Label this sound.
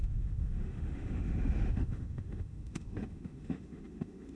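wind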